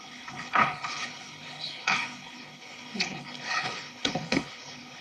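A few sharp knocks and clinks of a ceramic plate being handled and set down on a kitchen counter, two of them close together near the end, with soft handling noise between.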